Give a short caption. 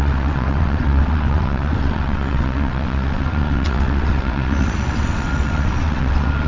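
Steady low rumble of a moving vehicle heard from inside.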